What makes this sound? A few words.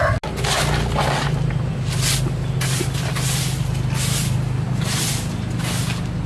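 broom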